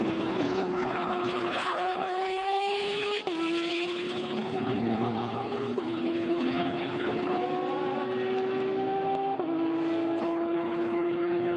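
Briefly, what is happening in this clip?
Race car engines accelerating hard through the gears.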